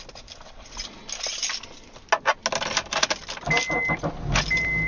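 A bunch of car keys jangling and clicking as a key is fitted into the ignition, with two short high beeps in the second half.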